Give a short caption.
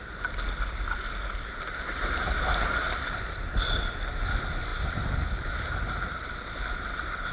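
Sea kayak pushing through choppy waves, with water splashing and rushing along the hull and wind buffeting the deck-mounted camera's microphone as a low rumble. The noise is steady.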